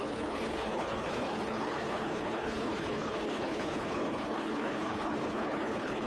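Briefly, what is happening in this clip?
Steady drone of parked semi trucks' diesel engines running.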